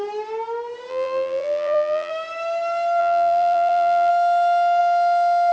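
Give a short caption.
Darley STH-10 outdoor warning siren sounding an alert blast.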